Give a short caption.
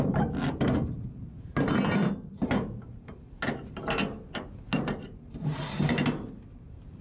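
Flatbed trailer strap winch being worked by hand with a steel winch bar: irregular bursts of ratcheting and metal-on-metal rubbing, mixed with sharp knocks.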